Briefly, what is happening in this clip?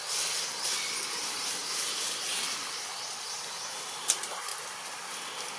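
Steady high insect buzzing.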